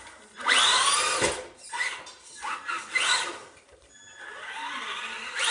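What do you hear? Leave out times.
Electric RC buggy's motor whining in repeated bursts of throttle, rising in pitch each time the car accelerates across a hardwood floor, with quieter gaps between runs.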